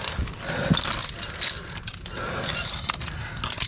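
Via ferrata carabiners clinking and jingling against each other and the steel safety cable in several short bursts.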